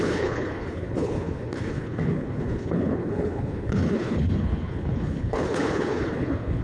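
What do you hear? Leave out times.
Squash rally.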